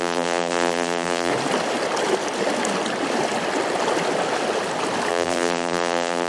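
Steady rushing of a fast river current, the river running high after a typhoon.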